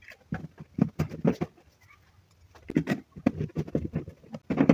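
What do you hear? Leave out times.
Screwdriver driving the fixing screws of a plastic socket faceplate into its back box: light clicks.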